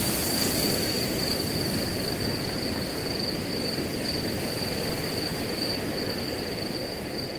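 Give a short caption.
Outdoor nature ambience: a steady high-pitched insect trill over a low rushing noise.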